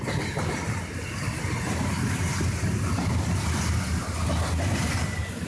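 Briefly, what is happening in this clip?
Double-stack intermodal freight train's well cars rolling past close by: a steady, loud rumble of steel wheels on rail, with repeated clickety-clack as the wheels cross the rail joints.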